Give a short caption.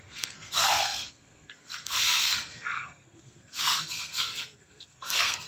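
A young taekwondo student performing the Taegeuk Il Jang poomsae.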